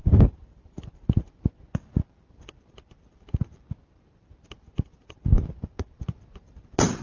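Shotgun shots at a dove hunt: a shot about five and a half seconds in and a sharper one about a second later, with an earlier report just after the start and small faint pops and clicks between.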